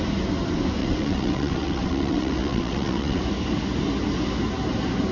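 Gulfstream G650ER business jet taxiing with its two Rolls-Royce BR725 turbofans at idle, giving a steady, even engine noise.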